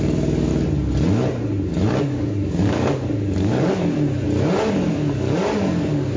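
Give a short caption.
Four-cylinder motorcycle engine, swapped in for the Honda Megapro's standard single, running on its sound check.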